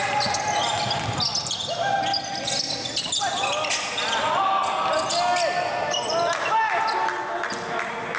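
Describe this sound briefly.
Live court sound of a basketball game on a hardwood floor: the ball bouncing, sneakers squeaking, and players calling out indistinctly, all echoing in a large hall.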